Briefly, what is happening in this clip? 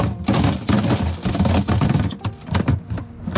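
Continuous clinking and rattling of metal over a low rumble, with a few brief pauses.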